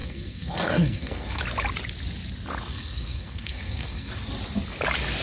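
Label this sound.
water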